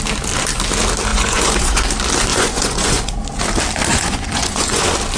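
Clear plastic film crinkling and crackling as it is pulled and peeled off a folded T-shirt by hand, in a rapid run of small crackles.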